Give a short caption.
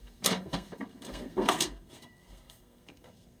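Metal door of a Westinghouse circuit-breaker panel opened with a burst of clatter and rattling.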